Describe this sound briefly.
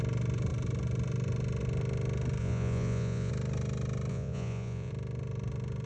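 Yamaha MT-07's 689 cc parallel-twin engine running steadily as the bike is ridden. The engine had run out of oil on the highway and is said to need a rebuild.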